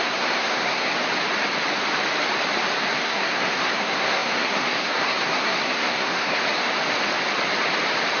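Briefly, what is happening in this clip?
Small rocky creek tumbling over low cascades: a steady sound of running water.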